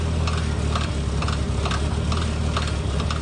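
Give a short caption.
The Jeep Cherokee's 4.6-litre inline-six idling steadily.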